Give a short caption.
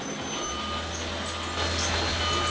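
A click.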